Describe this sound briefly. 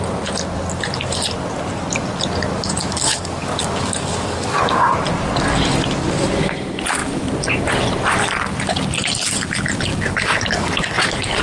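An Australian Kelpie–German Shepherd mix dog chewing and tearing at raw turkey: an irregular run of smacks and clicks from her jaws working the meat.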